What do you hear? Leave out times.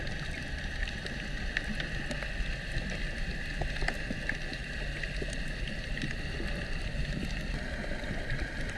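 Underwater ambience picked up by a camera in its waterproof housing.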